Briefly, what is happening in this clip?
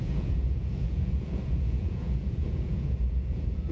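Seoul Line 4 subway train heard from inside the car as it runs through a tunnel: a steady low rumble of wheels on rail with faint clicks. It is coasting through the AC/DC power changeover section, with the cabin lights out and no traction power.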